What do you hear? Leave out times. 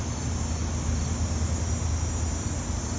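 Steady, high-pitched chorus of insects trilling without a break, with a low rumble underneath.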